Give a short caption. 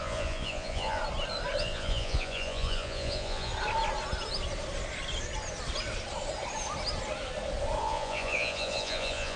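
Several songbirds chirping and singing at once, with quick overlapping chirps and whistled glides, over a steady low hum.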